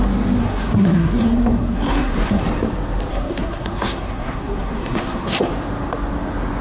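Handling noise from a Yamaha LS-36C acoustic guitar being turned over on a sofa: a few short low tones and a jolt in the first two seconds, then scattered light clicks and knocks against its body.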